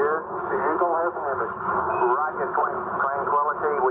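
Narrow-band radio voices: recorded Apollo 11 air-to-ground transmissions from the lunar landing, speech continuing throughout.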